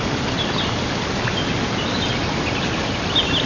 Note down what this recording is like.
Ho usato uno Zoom H2n con il filtro antivento nuovo di pacca.